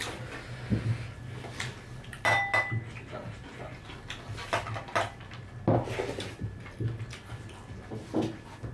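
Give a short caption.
Plates and steel dishes clinking and being knocked on a table during a meal eaten by hand. A handful of sharp knocks.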